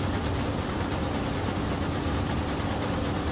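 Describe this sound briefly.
John Deere 9600 combine running hard with its feeder house driven, being tested after a header reverser gearbox rebuild.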